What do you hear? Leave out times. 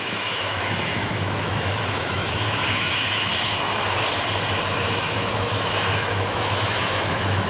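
Boeing 777-300ER's twin GE90-115B turbofan engines running at taxi power as the airliner rolls slowly and turns, a steady loud jet engine noise.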